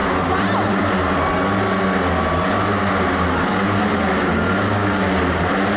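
Motorcycle engines revving inside a steel-mesh globe of death, their pitch rising and falling about once a second as the riders loop around the sphere.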